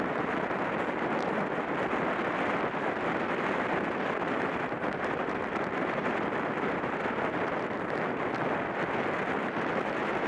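Steady rush of wind over the microphone of a camera on a track bike ridden at about 30 mph, mixed with tyre noise on the wooden velodrome boards.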